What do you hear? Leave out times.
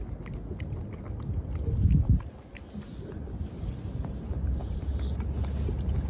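Golden snub-nosed monkeys eating: scattered crunchy clicks of chewing and handling food over a low rumble.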